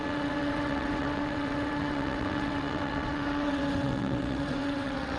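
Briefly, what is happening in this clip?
Bixler v1.1 foam RC plane's electric motor and pusher propeller running at high throttle, heard from the camera on the plane in flight: a steady buzzing drone over a hiss of air.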